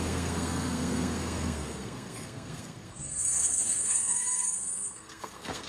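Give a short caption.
LNG-powered Labrie Automizer automated side-loader garbage truck running.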